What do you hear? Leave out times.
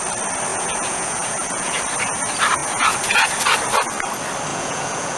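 A steady, high-pitched drone of insects.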